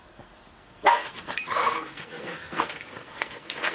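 Six-week-old Bernese mountain dog puppies barking. The barks start suddenly about a second in and then keep coming in short, repeated bursts.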